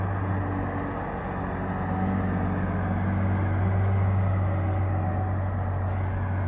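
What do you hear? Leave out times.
New Holland self-propelled forage harvester running steadily as it cuts its way through the field.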